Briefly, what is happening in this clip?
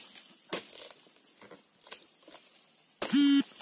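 Dodos (chisel blade on a long pole) chopping into the frond bases of an oil palm, several sharp strokes with dry rustling and swishing of the big palm fronds as they shake and fall.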